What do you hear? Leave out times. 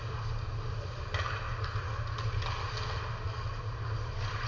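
Hockey play on a rink: skates scraping and three sharp knocks of stick and puck.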